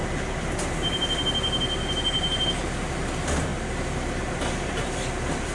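Cabin noise of a 2001 New Flyer D40LF diesel transit bus idling while stopped, heard from inside. About half a second in, a steady high-pitched tone sounds for just under two seconds.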